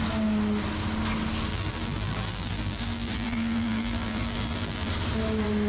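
Concrete pump running steadily, with a fast, even low engine rumble as concrete is pushed through the hose into the footing forms. A steady humming tone fades in and out over it.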